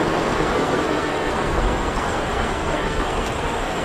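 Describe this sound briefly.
Heavy-haul semi truck's diesel engine running under load as it pulls a lowboy trailer carrying a large excavator, with a steady rumble of road noise.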